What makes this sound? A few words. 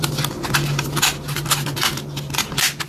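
plastic packaging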